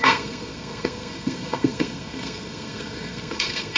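A few sharp clicks and light knocks of hand tools on the metal housing of a vintage KitchenAid stand mixer being taken apart. Near the end comes a short clattering rattle as tools on the workbench are handled.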